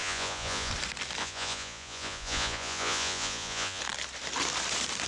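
Dry corn leaves and stalks rustling and crackling as they are handled and trodden.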